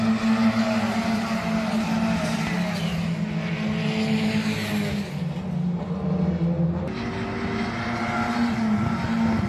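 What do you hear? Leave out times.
Race car engines running at speed on the circuit as cars pass, their pitch rising and falling, over a steady low drone.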